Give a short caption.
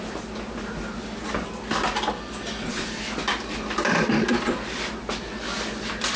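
Kitchen handling noises: scattered clicks and knocks of things being picked up and set down at a counter.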